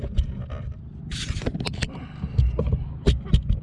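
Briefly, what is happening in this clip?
Handling noise of a caliper cover being pulled off a Brembo brake caliper and the camera being moved: scrapes and a scattered run of clicks and light knocks.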